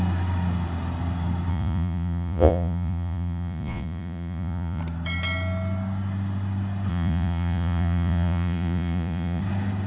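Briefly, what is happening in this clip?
A farm tractor's diesel engine runs steadily while the tractor tills a flooded rice paddy with a rear rotary tiller.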